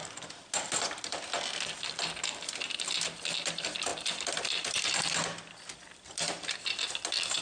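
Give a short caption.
Screwdriver backing out the two screws that hold a laser printer's fuser unit: irregular clicks, short scrapes and small metallic clinks.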